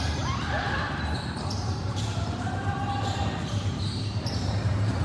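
Indoor volleyball being played in a gym: the ball is struck about four times, each hit sharp and echoing in the hall, over a steady low hum.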